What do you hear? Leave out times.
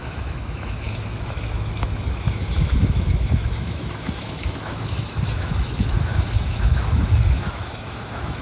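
Outdoor ambience of wind buffeting the microphone in irregular low rumbles.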